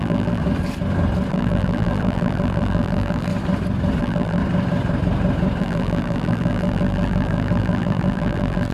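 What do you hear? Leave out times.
Outrigger boat's engine running steadily, an even hum with a constant low tone and a fainter higher one.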